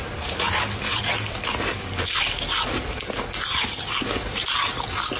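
Thick freezer frost crunching in a rapid run of short, crisp strokes, louder in the second half.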